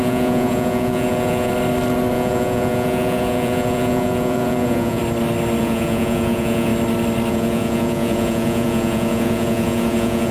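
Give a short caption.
Twin electric motors and propellers of a TwinStar RC plane humming steadily, heard from the camera on board, with wind rushing over the airframe.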